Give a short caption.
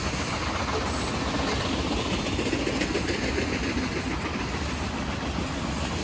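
Freight cars of a Norfolk Southern mixed freight train (tank cars, boxcars and covered hoppers) rolling steadily past, the sound of steel wheels on the rails.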